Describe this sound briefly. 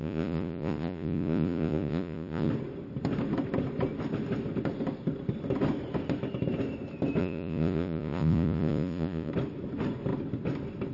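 Many fireworks going off across the town at once: an unbroken rumble of distant bangs and crackles.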